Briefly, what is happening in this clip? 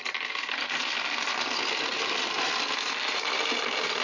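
Wooden dominoes toppling.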